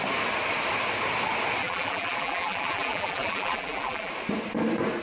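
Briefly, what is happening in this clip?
Chopsticks beating thin flour batter in a china bowl.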